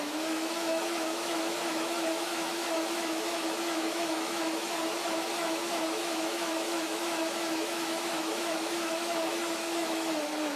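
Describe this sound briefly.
Countertop blender blending a thick peanut, banana and curry dressing.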